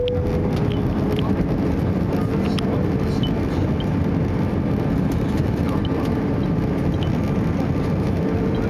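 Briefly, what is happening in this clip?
Steady cabin noise inside an Airbus A320-214 on final approach: the roar of airflow over the fuselage with the hum of its CFM56 turbofan engines.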